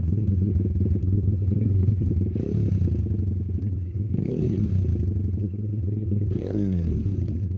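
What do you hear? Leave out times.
Kurz FS 140 pit bike's 140 cc four-stroke single idling with a steady, even beat.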